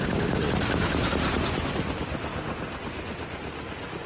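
Water-bombing helicopter's main rotor beating rapidly, about six thumps a second, fading after about two seconds to a quieter steady running noise.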